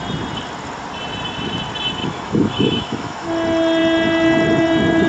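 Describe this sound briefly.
Electric locomotive approaching with a low rumble.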